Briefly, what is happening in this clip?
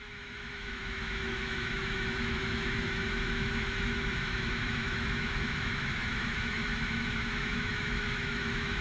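Steady rush of wind on the head-mounted camera's microphone during a wingsuit flight.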